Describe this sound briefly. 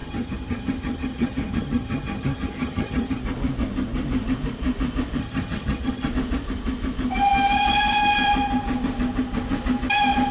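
Steam locomotive approaching, its running sound growing steadily louder.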